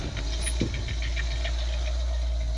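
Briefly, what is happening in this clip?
Rock-crawling buggy's engine running under load as it climbs a rock ledge.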